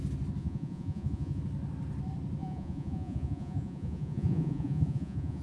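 A machine running with a low, fast throb, swelling briefly near the end and then cutting off suddenly.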